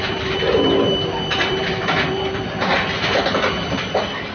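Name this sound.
knocks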